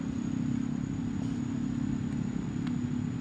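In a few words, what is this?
engine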